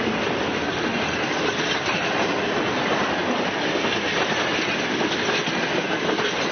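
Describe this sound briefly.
Intermodal freight train wagons rolling past, a steady loud noise of wheels on rails.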